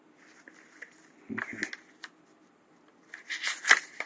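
Paper pages being turned and handled: two short bouts of rustling with small clicks, one about one and a half seconds in and another near the end.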